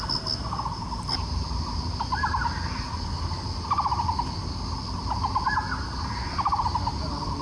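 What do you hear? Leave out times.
Forest insects trilling in a high, steady, fast-pulsing drone.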